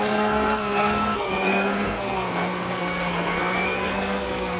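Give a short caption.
Vacuum cleaner running steadily, its TurboEraser pet-hair turbo brush tool and bare hose end sucking over a carpeted car floor mat.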